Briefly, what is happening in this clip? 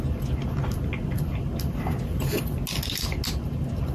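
Plastic building-block pieces being handled and pressed together: scattered small clicks and crackles over a steady low hum.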